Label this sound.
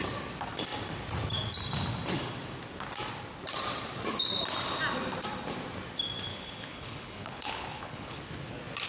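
shoe squeaks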